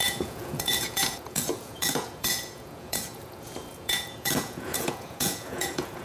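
Metal tongs clinking against a ceramic mixing bowl while tossing an orzo salad: irregular clinks, two or three a second, each with a brief ring.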